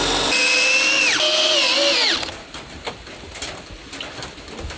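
Electric drill boring holes into a wooden workbench plank: the motor's whine drops in pitch twice as the bit bites into the wood, then stops about two seconds in. After that, only faint scattered clicks remain.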